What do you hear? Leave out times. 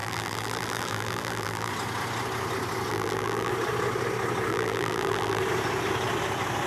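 Heavy diesel truck engine idling steadily.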